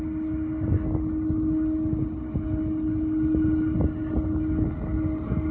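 Jet airliner's engines running at low thrust on the runway before takeoff, a steady whine, with wind buffeting the microphone.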